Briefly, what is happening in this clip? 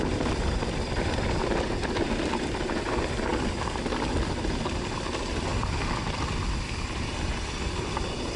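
Wind buffeting the action camera's microphone as a low, steady rumble, mixed with a mountain bike's tyres rolling and crunching over a loose gravel and stone track.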